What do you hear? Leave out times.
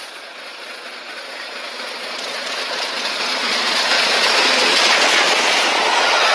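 Steam-hauled passenger train passing at speed.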